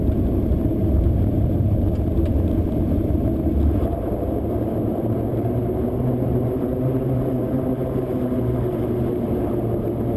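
The Let L-410 UVP-E20's twin turboprop engines and propellers running steadily on the ground, a loud low drone heard inside the cockpit. The level eases slightly about three and a half seconds in, as a steadier hum settles in.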